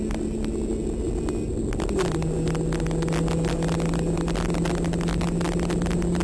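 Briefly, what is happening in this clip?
Race car engine at high revs, heard from inside the cabin.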